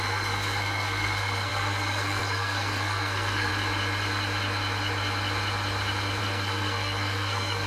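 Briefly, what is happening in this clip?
Homemade slow-speed bench grinder running with a steady low electric-motor hum, its wheel grinding a chipped tungsten lathe bit.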